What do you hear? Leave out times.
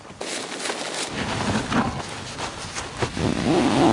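Wood campfire crackling and hissing.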